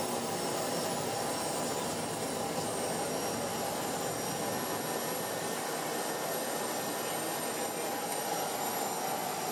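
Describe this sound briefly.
An Atlas Angel's Walter M601D turboprop engine and propeller run steadily while the aircraft taxies, heard from inside the cockpit. There is a constant drone with a thin high turbine whine over it.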